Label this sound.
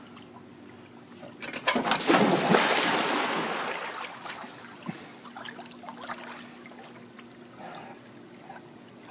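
splash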